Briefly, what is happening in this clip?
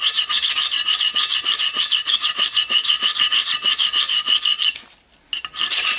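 Hand file rasping back and forth across a block of aluminium clamped in a vise, in fast, even strokes, grinding it down into aluminium powder.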